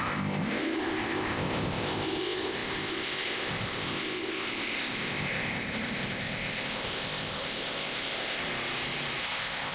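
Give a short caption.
Multi-engine modified pulling tractor running at full throttle during a pull, its engine note rising and falling.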